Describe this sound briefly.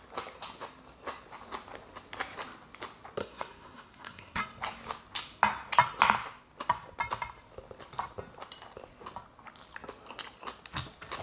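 A person chewing close to the microphone, eating a mouthful of rice with kimchi and Spam, with irregular light clicks of utensils against a bowl.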